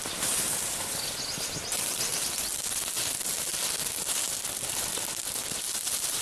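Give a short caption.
Open wood fire crackling and hissing under chicken grilling on skewers, with irregular sharp snaps and pops.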